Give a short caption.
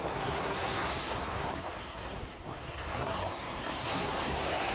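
Ocean surf: small waves breaking and washing up a sandy beach, rising and falling in swells.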